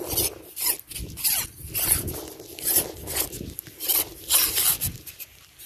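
Rasping, scraping strokes of a telescopic fishing pole being collapsed hand over hand, its sections sliding against one another and against the hands. The strokes come irregularly and die away near the end.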